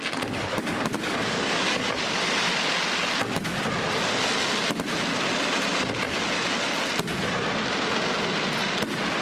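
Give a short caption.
Professional fireworks display: aerial shells bursting in quick succession, a dense, unbroken barrage of bangs and crackle.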